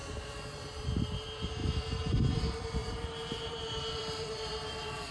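Electric motors and propellers of a twin-engine radio-controlled E-2C Hawkeye scale model flying overhead: a steady propeller hum that fades near the end. A few low thumps come about one to two and a half seconds in.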